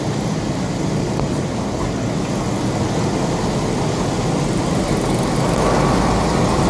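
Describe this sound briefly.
Muddy rainwater draining through a cleared culvert, a steady rushing noise, with rain falling on the flooded road.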